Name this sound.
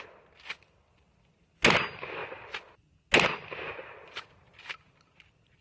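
shotgun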